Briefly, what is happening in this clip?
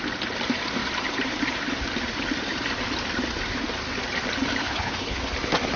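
Water pouring steadily into a koi pond, a continuous rushing and splashing.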